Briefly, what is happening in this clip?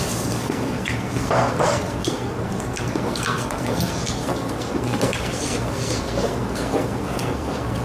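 A person eating rice and smoked pork by hand: chewing and lip smacks, with scattered small clicks and taps as his fingers pick food off the tray.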